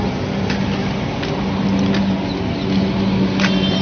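A truck engine running steadily, a low hum that grows slightly louder toward the end, with a few faint clicks.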